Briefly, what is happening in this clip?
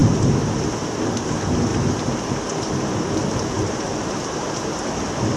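Thunderstorm.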